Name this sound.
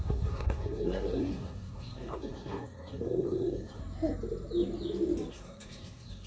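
dove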